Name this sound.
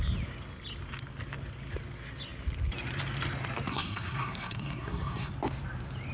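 shout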